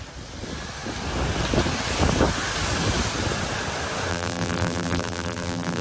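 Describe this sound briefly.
Vehicles driving through deep floodwater over a ford, their wheels throwing up heavy splashing spray, over the steady rush of water flowing across the road.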